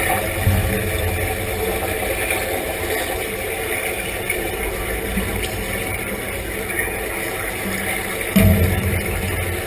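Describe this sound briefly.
Underwater sound in a diving tank: a steady low rumble from surface-supplied helmet divers' exhaust air and bubbles.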